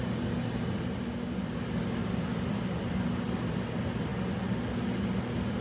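A steady, low mechanical hum with no change in pitch or loudness.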